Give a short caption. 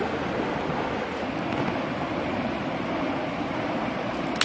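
A shallow rocky river flowing steadily.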